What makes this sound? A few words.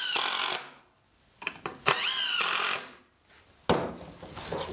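power drill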